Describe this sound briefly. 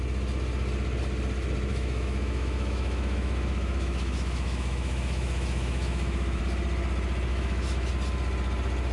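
Tractor engine heard from inside the cab, running steadily as the tractor drives across the field.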